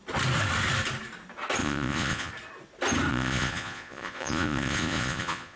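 Vintage Moto-Ski snowmobile's two-stroke engine being pull-started after a squirt of prime. It fires and runs briefly on each of four yanks, about one every second and a half, fading out each time before the next pull without settling into a steady idle.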